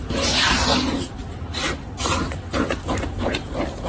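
Silicone spatula stirring flour into wet banana batter in a wooden bowl: soft, irregular scraping and squishing strokes, the loudest about half a second in.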